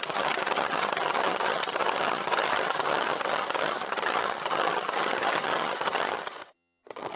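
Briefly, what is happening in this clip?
Fireworks crackling and popping in a dense, rapid stream of sharp cracks.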